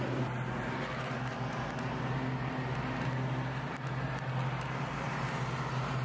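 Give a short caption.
Lawn-mowing machine's engine running loudly at a steady, unchanging pitch.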